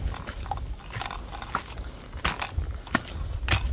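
Footsteps climbing weathered stone steps, grit crunching underfoot, with a sharp step about every half second in the second half, over a low rumble.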